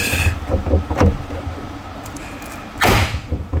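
Paintless dent repair glue puller being tightened on a car hood, with faint clicks, then one sharp pop about three seconds in as the hood's sheet metal springs under the pull and part of the dent comes out.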